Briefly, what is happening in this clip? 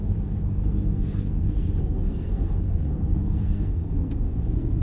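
Car interior noise while driving on snow-covered streets.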